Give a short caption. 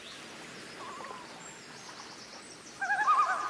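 Outdoor ambience with birds chirping here and there.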